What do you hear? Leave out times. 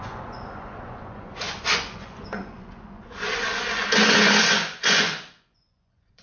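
Power drill driving 1-inch screws through the drawer box into a drawer face, in bursts.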